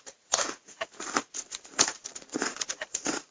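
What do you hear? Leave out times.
Thin salty pretzel sticks being crunched and chewed in quick, irregular bursts of crackling, mouthful after mouthful eaten as fast as possible.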